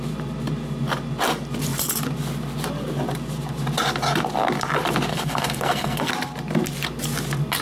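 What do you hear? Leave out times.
Cardboard card box and its plastic wrapping being slit open with a small blade and torn away: crinkling, tearing and scraping, with a few sharp clicks and knocks as the box is handled and the tin inside is drawn out.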